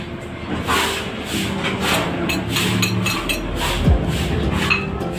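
Wooden spatula scraping and tossing stir-fried cabbage and vegetables in a wok, a run of irregular scrapes and knocks, with two short sharp clinks near the end.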